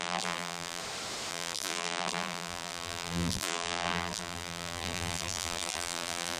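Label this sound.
revolver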